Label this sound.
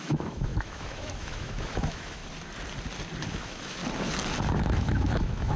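microphone rumble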